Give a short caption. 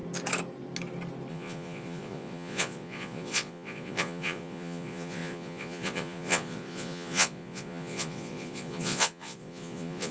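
Metal hand tools clicking, tapping and scraping against the aluminium transmission gear case of a Daelim Forte 125 scooter as a screwdriver and a long bar are worked at it. The sounds are scattered sharp clicks, with a dense burst of rattling and scraping just past the two-thirds mark, the loudest part.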